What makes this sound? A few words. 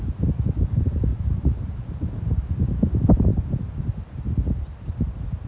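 wind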